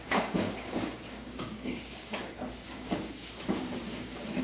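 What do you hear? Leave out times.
Plastic packaging rustling and crinkling, with irregular clicks and knocks as vacuum cleaner parts are handled and unpacked.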